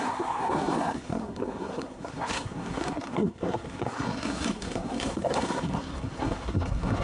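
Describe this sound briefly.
Anchor and rope handling on an inflatable PVC boat: irregular knocks and clicks of the folding anchor and its rope against the bow fitting and rubber tube, over steady wind noise on the microphone.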